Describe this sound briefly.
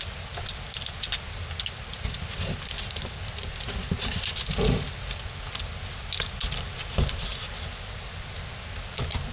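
Metal bar clamps clinking and knocking as they are slid into place and tightened on a glued stack of wooden pieces.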